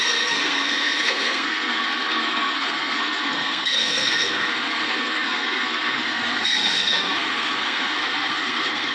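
BIRO bandsaw running steadily while a wooden plank is cut, four short cuts about two and a half to three seconds apart, each adding a higher whine as the blade goes through the wood.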